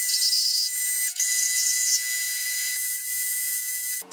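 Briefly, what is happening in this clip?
Metal lathe cutting a spinning steel disc: a steady high-pitched hiss with a thin whine.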